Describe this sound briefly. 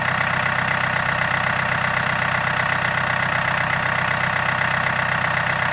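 Diesel tractor engine idling steadily.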